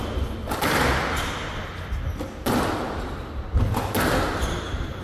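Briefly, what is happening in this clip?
Squash ball struck by rackets and hitting the court walls during a rally: about six sharp hits, irregularly spaced, each with an echo.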